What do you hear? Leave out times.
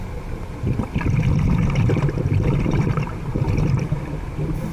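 A scuba diver breathing through a regulator, heard underwater.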